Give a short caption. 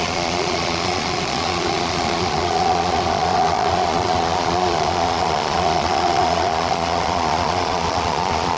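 Cabin noise of an SMRT CT251 train running between stations in a tunnel.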